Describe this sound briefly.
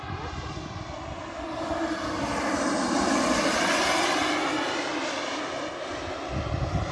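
Radio-controlled model BD-5 aircraft making a pass.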